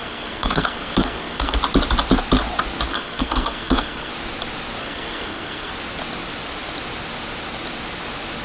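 Typing on a computer keyboard: a quick run of keystrokes lasting about three and a half seconds, then a couple of faint clicks.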